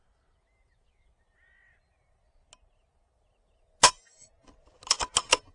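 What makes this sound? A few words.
crow; air rifle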